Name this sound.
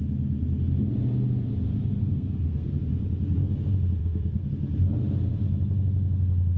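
V8 engine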